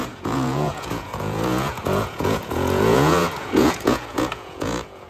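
Dirt bike engine revved in repeated short bursts as it is worked over rocks and logs on a technical trail, its pitch rising and falling with each blip of the throttle. It is loudest about two and a half to three and a half seconds in.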